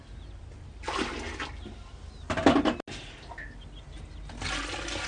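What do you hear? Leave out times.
Water in the metal cooling pot on top of a rice-spirit still: a few short separate sloshes and splashes as the heated water is scooped out.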